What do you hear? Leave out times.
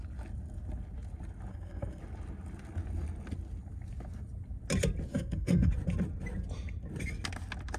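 A Jetboil cooking cup and a dehydrated-meal pouch being handled: scrapes, light clinks and crinkling.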